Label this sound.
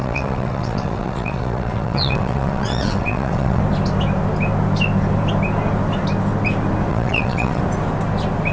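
sparrow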